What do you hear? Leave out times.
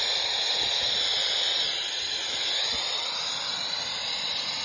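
Gas torch flame hissing steadily as it heats a copper line-set joint at a condenser's brass service valve.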